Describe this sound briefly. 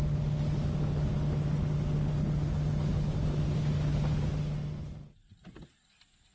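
A skiff's outboard motor running steadily at speed, with heavy wind buffeting on the microphone.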